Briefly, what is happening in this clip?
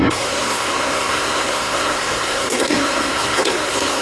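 Handling noise from a glass-paned window frame being fitted against a truck's sheet-metal cowl.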